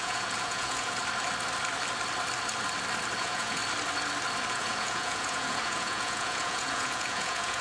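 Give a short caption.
South Bend 9-inch metal lathe running under its 1/3 HP electric motor: a steady mechanical whirr from the belt drive, spindle and gearing, with a few held whining tones and no change in speed.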